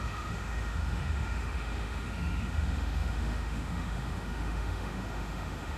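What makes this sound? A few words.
siren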